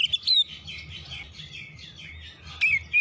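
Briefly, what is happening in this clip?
Oriental magpie-robin singing in repeated loud phrases of fast, varied whistled notes.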